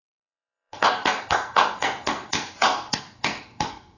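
A quick run of about a dozen sharp hits, roughly four a second, each with a short echoing tail, starting about a second in.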